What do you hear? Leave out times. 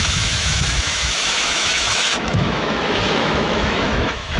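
Oxy-fuel cutting torch cutting steel stock.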